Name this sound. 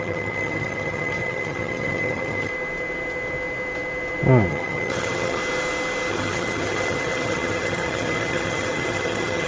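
heat gun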